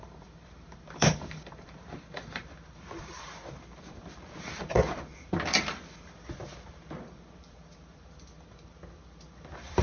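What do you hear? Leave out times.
Scattered clicks and knocks of a small screw and hardware being handled and fitted through a drilled hole.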